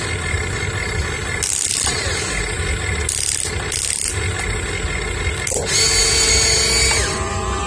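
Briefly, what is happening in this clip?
Huina RC excavator's small electric motors whining, the pitch shifting and switching as the boom, arm and bucket move.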